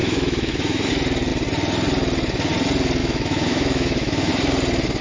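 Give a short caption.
Riding lawn tractor's small gasoline engine, which the owner thinks is a Tecumseh, running steadily as the tractor is driven over grass.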